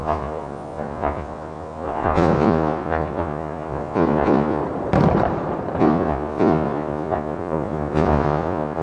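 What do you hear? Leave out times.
Aerial firework shells bursting in a quick run of loud bangs, with crackle and rumble between them.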